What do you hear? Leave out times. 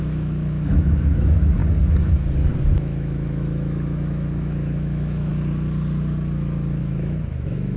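ATV engine running steadily while wading through deep flood water.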